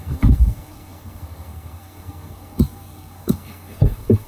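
Typing on a computer keyboard: a handful of single keystroke clicks with pauses between them, a few closer together near the end.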